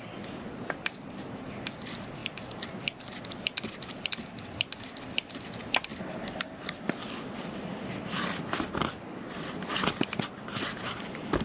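Hand-lever grease gun being pumped, making short, sharp irregular clicks, a few a second, as it forces grease into a brake caliper to push out a seized piston. Rustling and scraping of hands handling the caliper near the end.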